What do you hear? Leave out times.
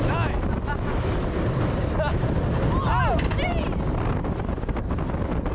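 Riding an RMC hybrid roller coaster: a steady rush of wind over the microphone and the train running on its track, with riders letting out several long rising-and-falling screams.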